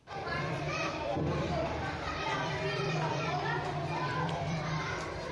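Many children's voices talking and calling out at once, a dense babble that starts abruptly about a third of a second in, with a steady low hum underneath.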